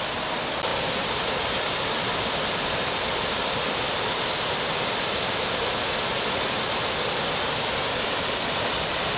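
Waterfall pouring steadily, its water falling as fine spray: an even rushing hiss that gets slightly louder about half a second in.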